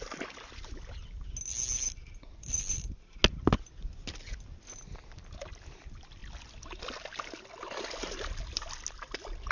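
Wind rumbling on the microphone in a small boat on the water, with two brief high whirs about one and a half seconds in and a sharp knock about a second later.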